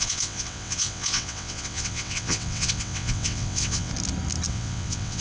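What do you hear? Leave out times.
Irregular small clicks and taps of a precision Phillips screwdriver working the tiny screws out of a Samsung Focus smartphone's back housing, with the phone shifted about in the hands.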